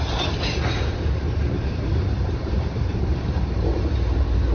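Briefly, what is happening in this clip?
Freight train hauled by diesel locomotives.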